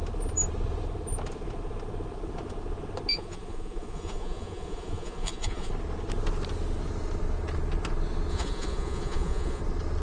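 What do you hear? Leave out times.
Steady low rumble inside a moving California Zephyr passenger car as it rolls along the rails, with scattered light clicks and rattles from the car.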